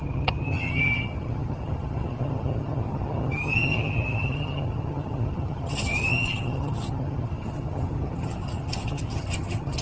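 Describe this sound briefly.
Calling animals at night.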